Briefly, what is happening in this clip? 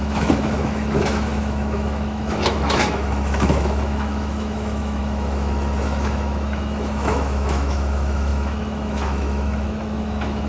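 John Deere excavator's diesel engine running steadily while the machine tears into a building.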